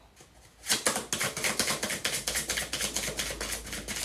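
A deck of tarot cards being shuffled by hand: a fast, continuous run of card clicks and flutter that starts about a second in.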